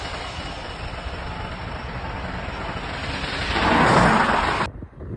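A GBRf Class 66 diesel locomotive passing behind a trackside fence: a rushing noise that swells to its loudest about three and a half seconds in, then cuts off abruptly about four and a half seconds in. A quieter, uneven low rumble follows.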